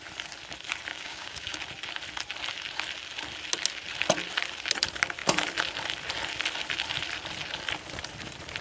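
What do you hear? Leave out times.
Torpado Hurricane T550 mountain bike rolling over a dry dirt trail: the tyres crackle and crunch continuously over gravel, twigs and dry leaves, with many small sharp clicks and rattles from the bike, picked up by a camera mounted on the frame.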